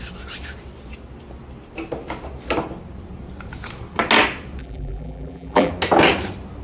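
Plastic Play-Doh tools handled on a tabletop: a few short rubs and clacks as the orange extruder is picked up. The loudest come about four seconds in and twice more around six seconds in.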